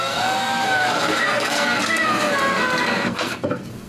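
Cordless drill/driver whining as it drives a screw into the wooden stand to mount a C-clip, its pitch rising slightly and then dipping. The motor stops about three and a half seconds in, followed by a few light clicks.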